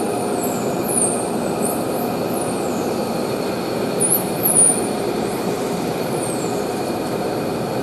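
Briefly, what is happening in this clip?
Steady low rushing noise of the aquarium tank's water, heard underwater.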